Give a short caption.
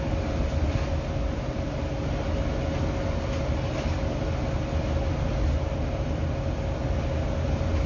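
Cabin noise on the upper deck of a Volvo B9TL Enviro 400 double-decker bus under way: the steady low rumble of its diesel engine and tyres, with a steady whine held at one pitch and a few faint rattles.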